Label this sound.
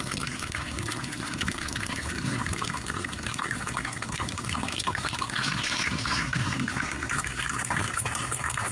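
water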